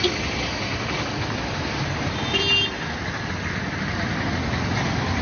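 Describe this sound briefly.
Busy street traffic: auto-rickshaws and cars driving past.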